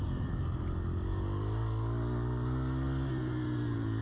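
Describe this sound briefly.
Yamaha TT-R125's air-cooled four-stroke single-cylinder engine under load, revving up and dropping back again and again as the rider opens and closes the throttle and shifts gears.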